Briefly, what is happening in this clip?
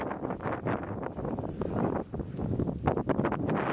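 Wind blowing hard across the microphone, rising and falling in gusts.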